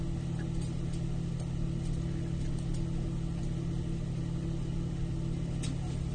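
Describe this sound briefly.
A steady low mechanical hum, with a few faint clicks now and then.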